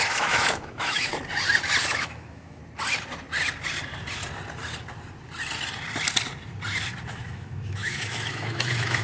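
Toy Monster Jam Megalodon Storm RC monster truck's electric drive motors and plastic gears whirring in repeated bursts as it is driven over grass, starting and stopping several times.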